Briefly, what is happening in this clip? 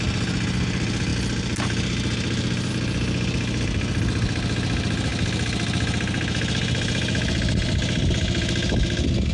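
An engine running steadily at an even pitch.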